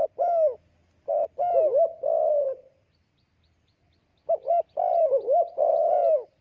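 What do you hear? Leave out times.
Spotted dove calls: soft, low coos in phrases.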